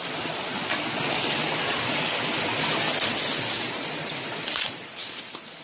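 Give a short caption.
Dry leaves and twigs rustling and crackling as someone moves through forest leaf litter.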